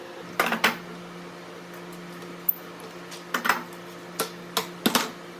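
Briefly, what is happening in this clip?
Steel pipe clamps being set and tightened on a wooden table frame.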